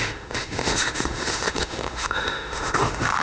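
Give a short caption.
A flexible liner sheet from a model viaduct kit crackling and rustling as it is kneaded and rolled tight between the hands.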